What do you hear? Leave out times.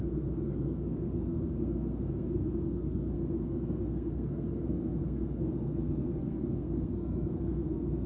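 Steady low drone inside the cabin of a Boeing 737-700 during its descent on approach: the CFM56-7B jet engines and the rushing airflow, unchanging throughout.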